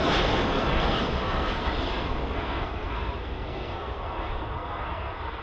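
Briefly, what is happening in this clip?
Airliner passing close by.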